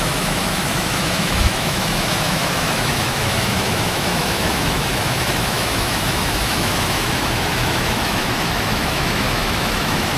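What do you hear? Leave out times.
Small waterfall splashing into a rocky pool and running stream.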